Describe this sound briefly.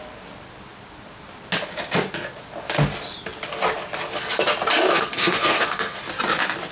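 Hands unboxing a camera tripod: scattered knocks and taps of the cardboard box on a wooden desk, cardboard flaps being opened.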